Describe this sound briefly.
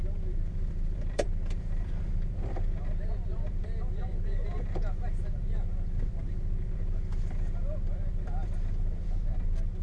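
Mazda MX-5 NB 1.8's four-cylinder engine idling steadily, heard from inside the cabin, with a few scattered clicks and rustles.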